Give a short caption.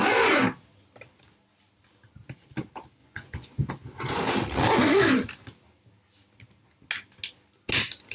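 A hard-shell suitcase being closed.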